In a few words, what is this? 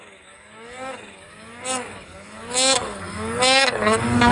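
snowmobile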